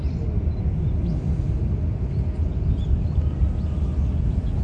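Steady low outdoor rumble with a few faint, short, high chirps scattered through it.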